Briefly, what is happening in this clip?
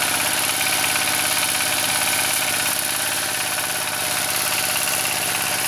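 ZUBR 12 hp walk-behind tractor's single-cylinder diesel engine running steadily under load while driving a rotary tiller through garden soil.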